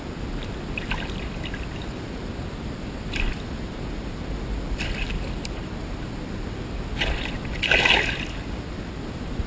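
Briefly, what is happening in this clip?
Hooked chain pickerel thrashing at the surface beside a kayak as it is grabbed by hand: a series of short, irregular water splashes.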